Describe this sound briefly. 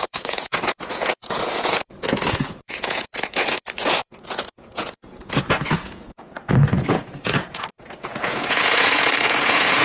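Dry Crunch Berries cereal pouring from its box into a clear plastic cereal container.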